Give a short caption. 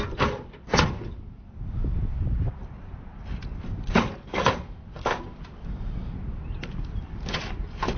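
Heavy patio blocks set down one after another on the plastic-lined steel weight tray of a tow-behind plug aerator: a run of sharp clunks and scrapes of block on block and block on tray, coming in clusters.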